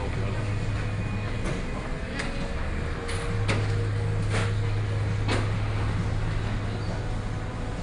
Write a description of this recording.
At the roadside, Various shops voices, Traffic Sound